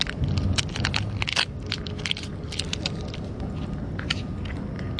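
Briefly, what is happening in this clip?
Cats eating wet food from a metal bowl close up: irregular chewing clicks and crunches, with teeth and tongues ticking against the bowl, over a low steady rumble.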